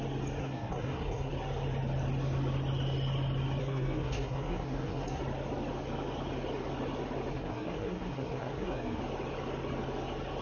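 Orion VII NG city bus heard from inside the passenger cabin: the steady low hum of its engine and drivetrain, swelling for a couple of seconds near the start and then settling, with a faint click about four seconds in.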